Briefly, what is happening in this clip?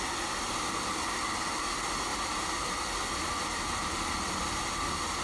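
Handheld hair dryer blowing steadily at a twisted lock of wet hair.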